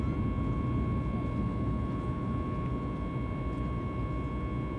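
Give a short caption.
Cabin noise of a Boeing 737 MAX 8-200 in its climb after takeoff: a steady, loud rumble of the CFM LEAP-1B engines and airflow, with a thin steady whine over it.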